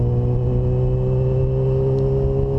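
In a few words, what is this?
motorcycle engine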